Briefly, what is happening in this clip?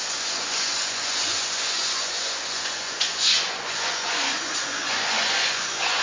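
High-pressure water jet spraying into a split-type aircon's indoor unit, washing the evaporator coil: a steady hiss with a few brief sharper spots.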